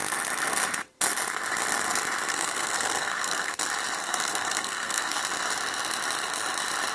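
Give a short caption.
Wire-feed welder's arc crackling as bolts are welded to a steel plate.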